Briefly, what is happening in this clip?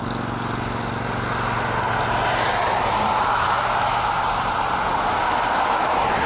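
Insects chirping in a faint steady pulse.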